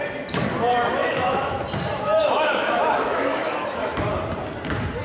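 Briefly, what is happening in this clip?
Basketball dribbling on a hardwood gym floor during a game, with players and spectators calling out, all echoing in a large gymnasium.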